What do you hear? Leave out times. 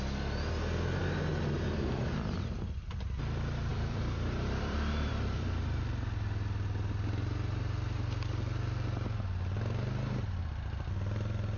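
ATV engine revving up and down again and again under changing throttle, with a high whine rising and falling with it; the sound dips briefly a couple of times.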